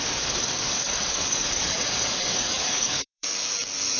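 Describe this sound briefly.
Ultrasonic cleaning tank with flowing, overflowing water running: a steady, high-pitched hiss and whine from the cavitating water.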